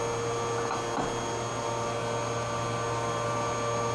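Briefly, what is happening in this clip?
Haas Mini Mill 2 CNC vertical mill cutting on an adaptive-clearing toolpath with a 3/8-inch Imco M223 Streaker end mill: a steady whine of several tones from the spindle and cutter over the hiss of flood coolant.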